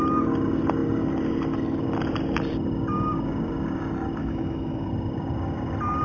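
Low, steady ambient drone, with a faint short high blip about every three seconds.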